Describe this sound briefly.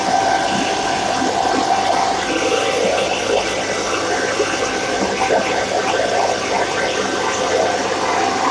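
Hairdryer blowing on its lowest heat and speed setting: a steady airy hiss with a faint steady whine.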